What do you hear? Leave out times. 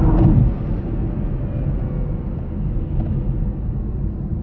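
Road and tyre noise of a Hyundai Kona Electric heard inside the cabin while driving, a dense low rushing with no engine note.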